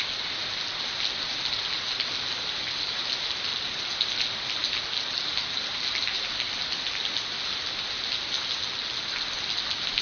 青蛙ㄚ 婆的家, Puli Township - Rainy Day
Early morning, Rainy Day
30 April 2015, ~05:00